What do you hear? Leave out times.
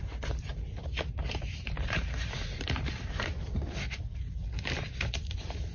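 Paper rustling and rubbing as hands smooth and press glued paper panels flat, with scattered short crinkles and taps from the paper being handled.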